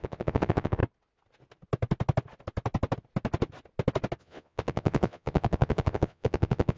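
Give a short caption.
Mallet blows on the edge of an aluminium door skin, struck against a hand dolly to fold it over the steel door frame.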